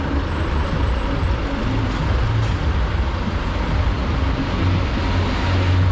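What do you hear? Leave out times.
Scania heavy truck's diesel engine in the cab, running down as the truck slows to a stop.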